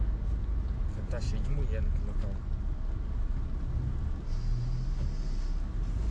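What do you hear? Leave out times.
Steady low rumble of a car's engine and tyres heard from inside the cabin while driving, with a few sharp clicks along the way.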